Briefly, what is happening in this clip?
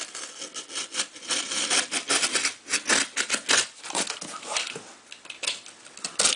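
Utility knife slitting plastic packing tape on a cardboard box, with the loosened tape being pulled and crinkled: a dense, uneven stream of crackles and scrapes.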